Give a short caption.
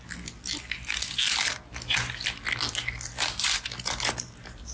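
Soft white clay-slime being squeezed, stretched and torn by hand, giving irregular crackling pops and tearing sounds. The crackling is sparse early on.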